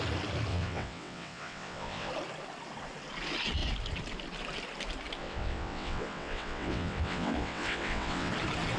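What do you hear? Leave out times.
Sea water washing and splashing among shoreline rocks, swelling and fading in irregular surges.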